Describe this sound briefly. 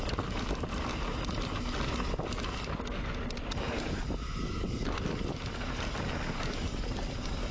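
Mountain bike ridden fast down a dirt jump trail: steady wind rush on the microphone over the tyres rolling on the dirt, with a few brief dips in the noise.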